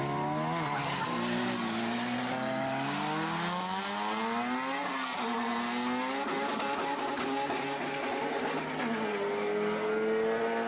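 Tuned car engines revving hard on launch and accelerating down a drag strip, with tyre squeal. The engine pitch climbs and drops back several times as the cars shift up through the gears.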